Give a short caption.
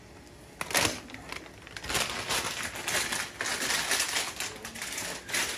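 A pot of instant noodles and greens at a hard boil.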